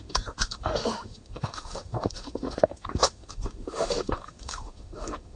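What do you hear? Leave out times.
Close-miked eating.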